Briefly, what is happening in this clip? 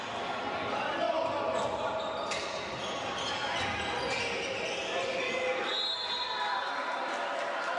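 A handball bouncing on the floor of an indoor court during play, with players' voices echoing in a large sports hall.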